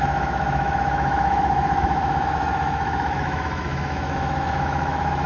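A steady mechanical drone with a whine, such as a running engine or motor, that sags slightly about three and a half seconds in.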